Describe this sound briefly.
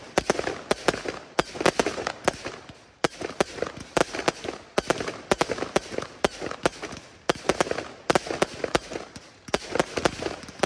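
Fireworks display: a dense, continuous barrage of rapid cracks and pops from firework effects fired in quick succession, coming in repeated swelling waves.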